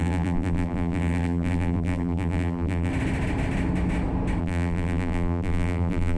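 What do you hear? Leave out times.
Steady machinery hum with a low steady tone from a RORO ship's stern-ramp gear, its hydraulics and winches folding the ramp closed.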